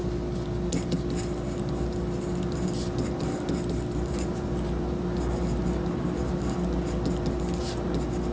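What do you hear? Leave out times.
Mechanical pencil lead scratching faintly on paper, stroke by stroke, as block letters are written, over a steady low hum.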